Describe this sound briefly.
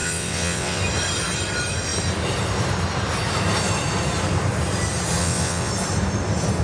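Freight train of tank cars rolling past at speed: a steady rumble of steel wheels on rail with clicks over the rail joints.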